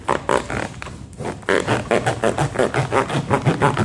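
Bread knife sawing back and forth through a roll of water-activated resin fiber wrap in its pouch. A rasping stroke comes a few times in the first second and a half, then settles into a quick steady run of about four to five strokes a second.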